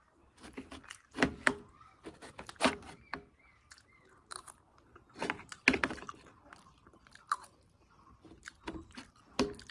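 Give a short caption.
Close-up chewing and lip-smacking of fried semolina puri dipped in curry, coming in bursts of wet mouth clicks and smacks.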